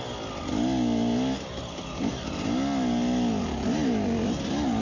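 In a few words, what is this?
dirt bike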